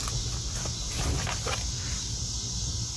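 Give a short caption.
Outdoor ambience: a steady high insect drone over a low rumble, with a few faint soft knocks.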